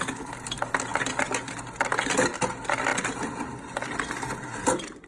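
Refrigerator door ice dispenser running, its motor humming as crushed ice rattles down into a stainless steel Hydro Flask bottle. It stops about four and a half seconds in.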